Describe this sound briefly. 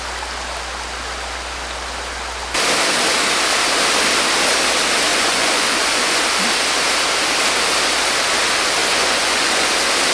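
Muddy floodwater rushing and churning in a swollen creek: a loud, steady rush of water.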